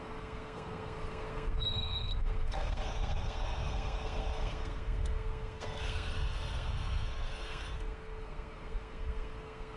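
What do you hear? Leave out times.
Anritsu MA517 metal detector running, with a steady hum and low rumble.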